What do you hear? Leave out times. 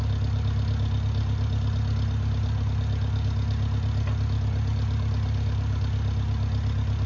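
Tractor engine idling steadily at low revs.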